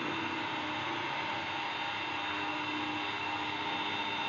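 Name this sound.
blender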